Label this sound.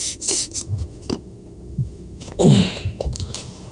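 towel wiping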